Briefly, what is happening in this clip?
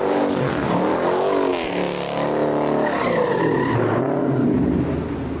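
Dodge Charger's built 392 Hemi V8, stroked to 426, revving up and falling back over and over as it spins its rear tyres doing donuts.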